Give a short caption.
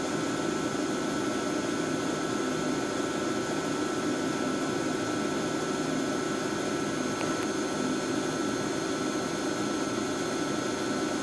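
Screen PT-R8100 computer-to-plate platesetter running while it records (images) a plate.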